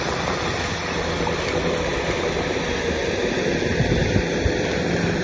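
Wind on the microphone over a steady low engine hum, with a few short thumps near the end.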